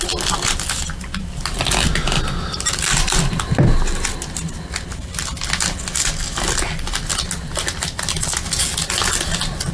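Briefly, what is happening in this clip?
Foil wrapper of a hockey card pack crinkling and tearing as it is opened, in uneven bursts of rustling, with a few sharp knocks from handling.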